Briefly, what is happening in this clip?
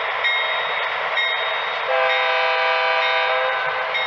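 HO-scale model train sound.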